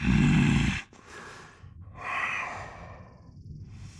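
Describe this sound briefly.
A man's heavy, angry breathing.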